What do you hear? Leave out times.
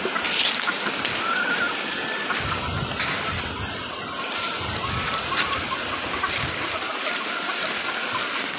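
Roosters clucking and calling.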